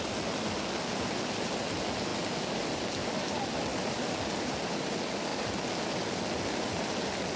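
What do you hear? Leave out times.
Heavy rain pouring steadily onto wet pavement and market awnings, a dense, even downpour with no let-up.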